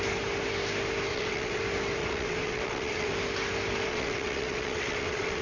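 A steady electric hum under an even hiss, with a few faint light ticks.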